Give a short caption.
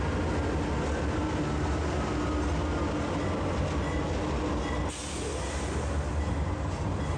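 Freight train passing close by. The diesel locomotives' rumble grows as they approach and go by.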